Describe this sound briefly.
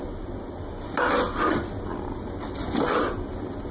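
A kitchen knife slicing through a rolled dough log, its blade clicking and knocking on a stone countertop.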